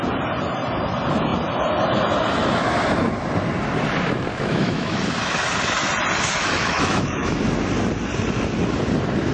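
Wind rushing over the microphone, mixed with the steady noise of road traffic passing; the level swells gently and stays loud throughout.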